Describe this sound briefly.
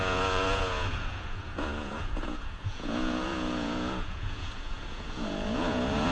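1996 Kawasaki KX250's single-cylinder two-stroke engine at race pace, revving up and falling away over and over as the rider shifts and rolls off for corners. A constant low wind rumble on the microphone runs beneath it.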